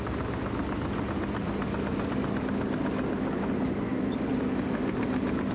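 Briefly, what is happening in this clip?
Takeuchi TB2150 excavator's diesel engine running steadily, with an even low hum that holds the same pitch.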